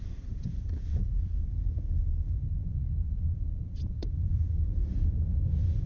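Low steady rumble of a BMW F20 116i driving slowly, heard from inside the cabin, with two short clicks about four seconds in.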